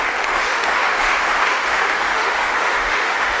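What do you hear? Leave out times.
Audience applauding.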